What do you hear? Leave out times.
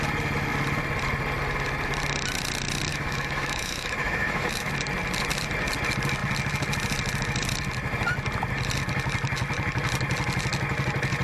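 Motorcycle engine running steadily while riding, with road noise; the engine note drops and picks up again a couple of times.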